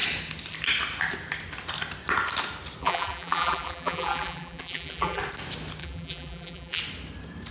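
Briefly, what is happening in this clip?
Pink slime being squeezed out of its soft plastic tub: a run of sharp sticky clicks and pops from the slime and the squeezed tub.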